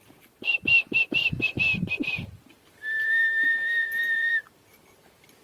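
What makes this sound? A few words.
whistling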